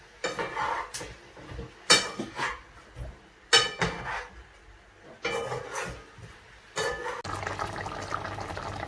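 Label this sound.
frying pan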